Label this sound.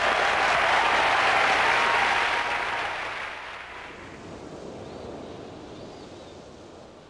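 applause, waves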